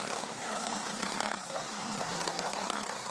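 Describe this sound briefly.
A pack of flathead four-stroke racing kart engines running hard as the karts race around a dirt oval.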